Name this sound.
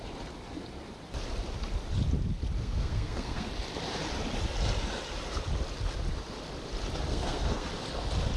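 wind and waves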